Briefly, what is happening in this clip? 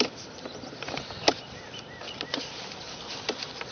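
Sewer inspection camera and its push cable being fed through a drain pipe: irregular clicks and knocks.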